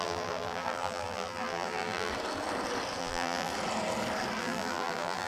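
00 gauge model train running along the track: a steady whirring rumble of motor and wheels.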